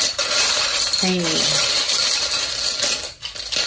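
Small metal charms jingling and clinking together as they are shaken, a dense rattle of many tiny knocks that thins to a few separate clicks near the end.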